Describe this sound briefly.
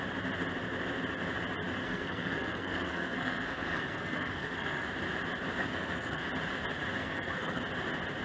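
Steady, loud running noise of a steam train under way, heard from just behind the locomotive: the engine working and wheels on the rails, with no separate beats standing out.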